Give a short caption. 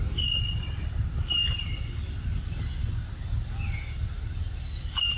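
Birds calling.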